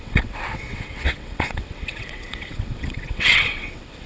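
Choppy bay water lapping and splashing against a camera held at the surface, with one sharp slap about a third of a second in and a hissing splash near the end.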